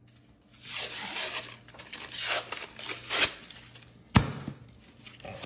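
A refrigerated biscuit dough can being opened: its paper wrapper tearing in several rough strokes, then one sharp pop about four seconds in as the can's seam bursts.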